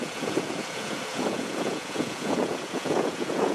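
Wind blowing across the microphone outdoors: a steady rushing noise with irregular gusts.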